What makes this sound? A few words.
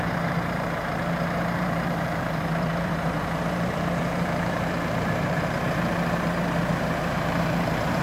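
tractor engine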